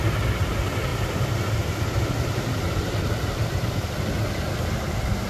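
Water cascading down a small tiered rock waterfall into a pond, a steady even rushing.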